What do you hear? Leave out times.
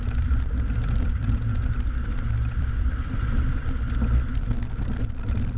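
Mercedes-Benz 190E 2.3-8v's four-cylinder engine running steadily as the car drives a grass rallycross course, heard through a camera mounted on the outside of the car, with a heavy low rumble throughout.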